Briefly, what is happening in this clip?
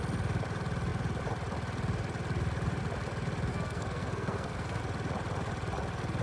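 The engine of a moving vehicle running steadily at an even speed, with tyre and road noise over it.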